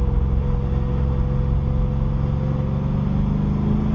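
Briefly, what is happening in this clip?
A car's engine and road noise heard from inside the cabin while driving, with a low rumble throughout.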